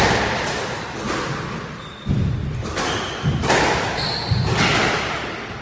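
Squash rally: the ball is struck by the rackets and slams off the court walls in sharp smacks every one to two seconds, each ringing in the enclosed court. Brief sneaker squeaks come from the players moving on the wooden floor.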